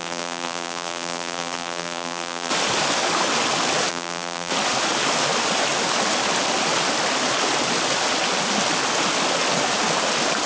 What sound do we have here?
small waterfall
Water falls down several steps in a small stream, quite noisily, recorded on Zoom H2 in the south of sweden.
creek, waterfall, flowing, stream, river, water, gurgling, babbling, rivulet, brook, running